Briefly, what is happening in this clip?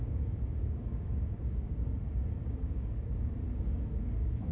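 Low engine and road rumble of a city bus, heard inside the cabin.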